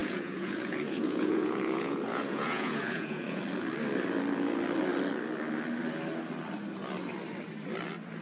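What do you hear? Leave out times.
Several motocross motorcycle engines running and revving up and down together, their pitches overlapping as the bikes race around a grass track.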